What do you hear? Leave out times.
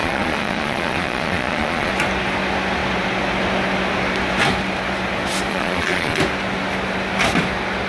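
A steady mechanical hum, like a shop fan, with a handful of light clicks and knocks from a classic car's vinyl door panel and door hardware being handled.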